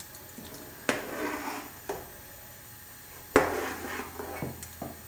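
Metal ladle knocking against an aluminium pressure cooker pot twice, about two and a half seconds apart, each knock followed by about a second of stirring through the liquid sambar.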